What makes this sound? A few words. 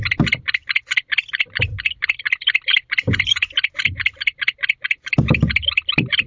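barn owl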